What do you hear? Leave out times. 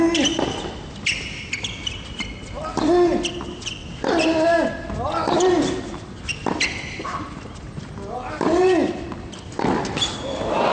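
Two tennis rallies on a hard court: racket strikes and ball bounces in quick succession, with the players' short grunts on their shots.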